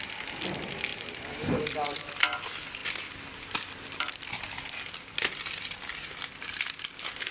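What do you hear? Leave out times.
Sealed foil-laminate pillow pouches crinkling and crackling as they are handled.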